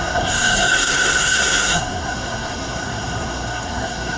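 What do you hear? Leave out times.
Scuba diver breathing through a regulator underwater.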